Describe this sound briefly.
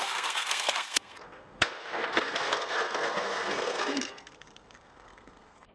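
Plastic boombox thrown from a roof crashing onto a concrete driveway and tumbling, the crash heard several times in a row.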